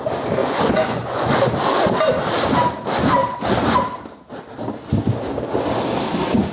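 Cardboard boxes scraping and rubbing against each other as a snug inner box is slid out of an outer cardboard carton, with a few short squeaks about three seconds in.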